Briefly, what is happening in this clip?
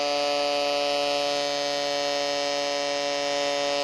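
Small LEGO electric motor running steadily, giving an even, unchanging hum with a string of overtones.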